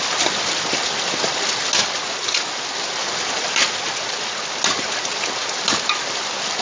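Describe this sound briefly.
Axe striking and splitting firewood logs.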